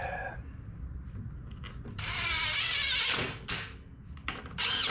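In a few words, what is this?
power driver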